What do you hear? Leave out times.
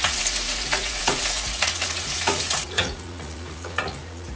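Vegetable strips frying in hot oil in a nonstick pan.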